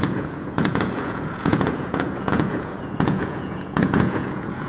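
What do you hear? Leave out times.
Fireworks going off: a dense string of bangs and crackles.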